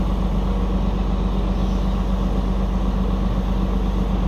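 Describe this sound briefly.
Steady diesel drone of heavy equipment, a Volvo A35 articulated dump truck and a Cat 323 excavator, running as the truck is loaded with clay. A few short knocks and thuds come through it.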